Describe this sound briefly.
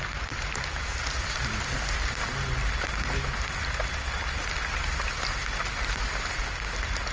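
Light drizzle falling: a faint, steady patter of rain with scattered sharp taps of single drops.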